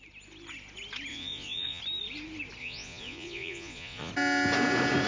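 Birds chirping, with a dove cooing in a low, repeated phrase, fading in from silence. About four seconds in, a much louder sound cuts in over them.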